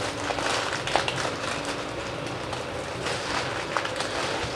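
Plastic instant-noodle packet crinkling softly as it is handled and worked open, with a faint steady hum underneath.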